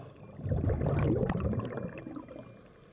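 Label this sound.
scuba bubbles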